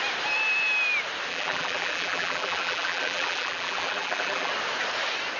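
Steady rush of breaking surf and whitewater, with a brief thin high tone, like a whistle, about half a second in.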